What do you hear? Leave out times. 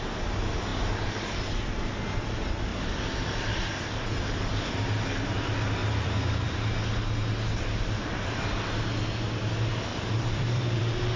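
Jet airliner engine noise: a steady low rumble and hiss.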